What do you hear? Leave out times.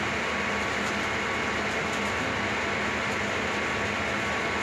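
Flash butt rail welding machine running during a weld's low-voltage stage: a loud, steady machine hum that holds a constant pitch, with faint scattered crackles.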